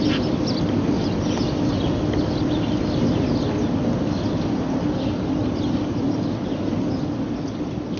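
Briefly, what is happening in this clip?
Small songbirds giving many short, high chirps and calls, over a steady low hum and a background rumble.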